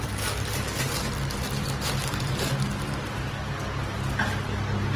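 Thin plastic packaging crinkling and rustling as a bangle set is unwrapped, over a steady low hum. A short soft knock near the end.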